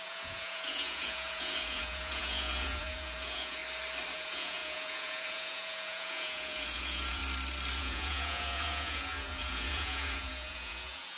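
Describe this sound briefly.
Angle grinder grinding the steel of a machete clamped in a vice, taking out a notch in the spine and rounding its corners. The motor's whine dips and recovers as the disc is pressed into the metal and eased off, with a few lighter spells between passes.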